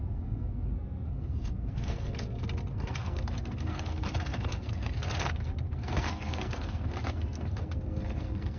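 Paper food bag rustling and crinkling in bursts, over the steady low hum of the car cabin.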